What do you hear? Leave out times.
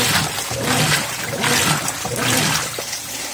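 Consul 13 kg top-load washing machine agitating.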